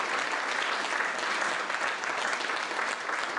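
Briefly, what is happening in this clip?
Audience applauding.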